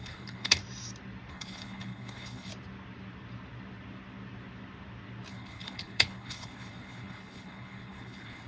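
Scissors snipping short cuts into a folded paper index card: scattered runs of crisp snips, with two sharp blade clicks, about half a second in and again near six seconds in.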